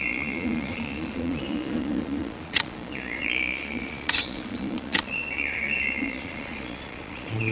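Olympus DSLR camera shutter firing four times at uneven intervals: sharp single clicks, with short, high, steady tones between them and a brief low rumble near the end.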